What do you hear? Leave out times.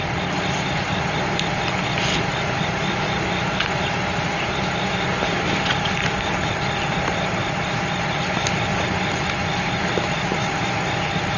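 Steady chorus of insects trilling: a high-pitched, rapidly pulsing drone.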